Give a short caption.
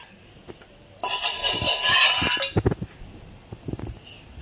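A metal spoon clinking and scraping against a metal baking tray.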